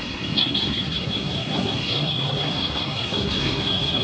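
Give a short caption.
Honda CG 160 Fan motorcycle's single-cylinder four-stroke engine revving hard through long wheelies, mixed with wind on the microphone and the engine of the motorcycle carrying the camera.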